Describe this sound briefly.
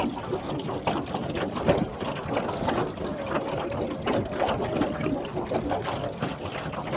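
Water splashing and lapping against the hull of a small boat moving over choppy lake water, an irregular steady wash with many small slaps.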